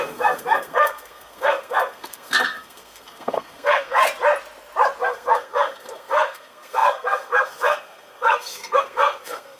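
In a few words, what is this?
dog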